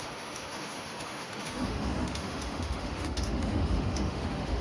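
Steady rain falling, with a low rumble of thunder building from about two seconds in and rolling on.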